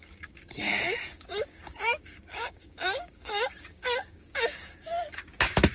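A toddler whining and whimpering: a string of about nine short, high-pitched cries, each rising and falling, starting about half a second in after a brief hiss-like burst.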